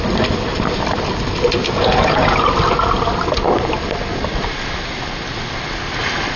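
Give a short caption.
Underwater sound heard by a diving camera.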